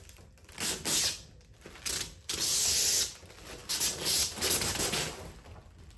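Protective plastic film being peeled off a plexiglass frame sheet and crumpled by hand, crinkling and rustling in about five short spells with brief pauses between.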